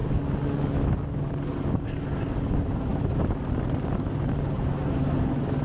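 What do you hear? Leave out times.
Helicopter hovering overhead, its rotor and engine giving a steady, loud drone.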